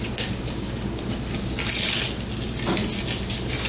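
Paper-backed iron-on hem tape being pulled off its roll and laid along a sweater hem: a short, quiet tearing rustle about two seconds in, with a single click near the start and lighter rustles of tape and knit fabric after it.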